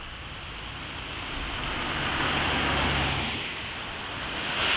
Sound effects > Vehicles
Car00064434CarMultiplePassing
automobile, car, drive, field-recording, rainy, vehicle